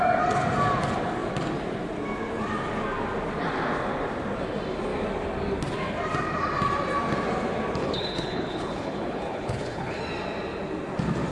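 Indoor sports hall ambience: players and spectators talking at a distance, with occasional thuds of a ball bouncing on the wooden court between rallies. A brief steady high tone sounds about two-thirds of the way through.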